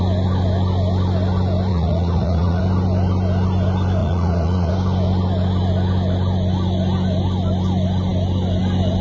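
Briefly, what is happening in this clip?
Emergency vehicle siren sounding a fast up-and-down yelp without a break, over a steady low hum.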